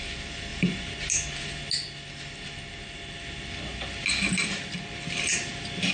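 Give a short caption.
Steel jewellery pliers and small silver jump rings clicking as the rings are bent closed.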